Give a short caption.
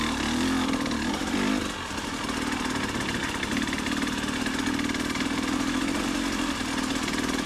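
KTM 300 XC-W two-stroke dirt bike engine running under the rider, its revs rising and falling with the throttle as it picks its way over rocks.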